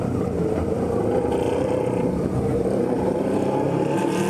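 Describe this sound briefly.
Yamaha XJ6's inline-four engine running under the rider while cruising.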